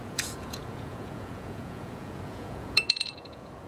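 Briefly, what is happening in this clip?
Glass 40-ounce bottle being handled against a bench: a few light knocks early.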